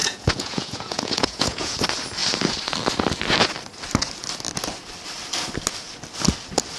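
Handling noise from the recording phone: a crackling rustle of the microphone rubbing, with irregular sharp clicks and knocks.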